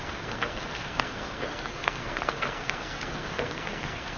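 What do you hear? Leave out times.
Steady rain: an even hiss with many small, random drop ticks, unchanging throughout.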